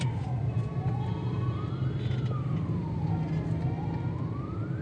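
An emergency-vehicle siren wailing, its pitch rising and falling slowly in a cycle of about three seconds. Under it runs the louder low rumble of engines in a traffic jam.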